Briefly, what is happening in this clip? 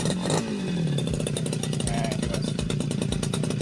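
Two-stroke brush cutter engine idling, blipped with the throttle trigger several times, each short rev falling back to idle.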